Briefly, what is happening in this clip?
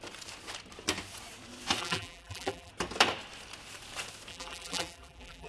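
Paper crumpling and rustling in irregular bursts as hands rummage through a wooden crate.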